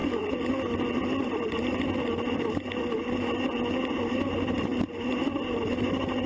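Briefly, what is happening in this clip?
A motor runs loud and steady, its pitch rising and falling with speed, over the jolting of a bike on a rough dirt trail.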